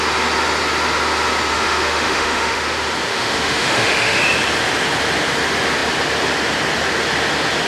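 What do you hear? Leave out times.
JNR KiHa 47 diesel railcars idling at a platform: a steady low diesel rumble with a constant hum.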